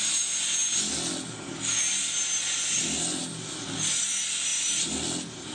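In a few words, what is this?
diesel truck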